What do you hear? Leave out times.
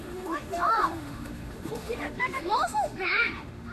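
Children splashing in a swimming pool.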